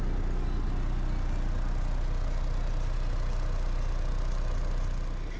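Truck engine idling steadily, heard from inside the cab, a loud, even low hum that fades out near the end.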